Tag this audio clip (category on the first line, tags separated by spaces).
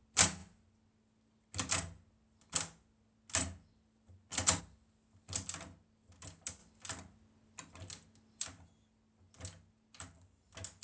Sound effects > Objects / House appliances
close door lock